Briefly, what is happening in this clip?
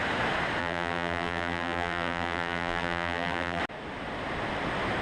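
Mountain waterfall and whitewater torrent rushing.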